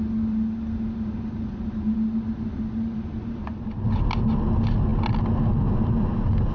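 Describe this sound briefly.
Road noise inside a moving car on a highway: a steady low rumble of tyres and engine with a held drone.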